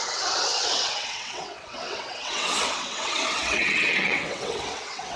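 Corded electric drill running under load as it bores into the wall at the top of an electrical panel box, starting abruptly and rising and falling as the bit bites. The loudest, higher-pitched stretch comes about three and a half seconds in.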